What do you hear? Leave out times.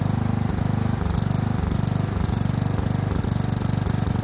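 Lawn tractor engine running steadily, a constant low drone.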